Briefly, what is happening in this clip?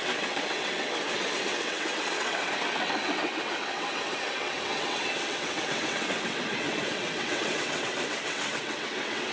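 Freight train cars rolling past: a steady rumble and clatter of steel wheels on the rails, with thin high wheel squeals above it.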